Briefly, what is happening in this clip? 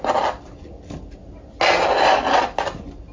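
Knife blade scraping chopped cabbage and cucumber across a plastic cutting board toward a bowl, in three scraping strokes with pauses between.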